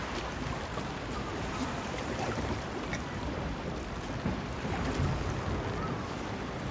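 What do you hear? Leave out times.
Steady ambience of a wooden sailing ship at sea: water washing against the hull and wind, with a few faint knocks.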